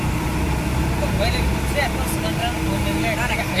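Steady low rumble of a vehicle's engine and road noise heard inside the passenger cabin, with scattered voices.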